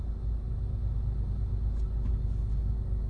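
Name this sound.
car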